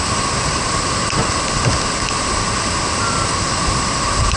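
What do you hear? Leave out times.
Outdoor ambience: a low, uneven wind rumble on the microphone over a steady faint whine, with scattered light clicks.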